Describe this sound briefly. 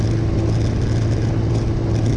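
Motorcycle engine running steadily at cruising speed under wind and road noise.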